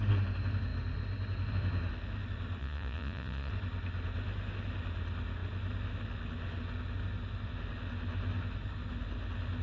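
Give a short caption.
A radio-controlled model warship's motor running under way, recorded from on board.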